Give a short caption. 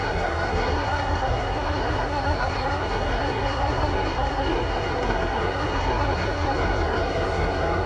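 Union Pacific SD40N diesel-electric locomotives with EMD 645 V16 engines idling: a steady low engine rumble with a steady high whine on top.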